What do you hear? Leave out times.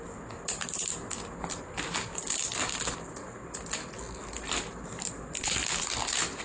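Clear plastic wrapping crinkling and rustling in irregular bursts as it is handled and pulled around a small cardboard product box.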